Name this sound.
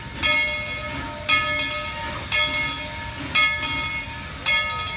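steam locomotive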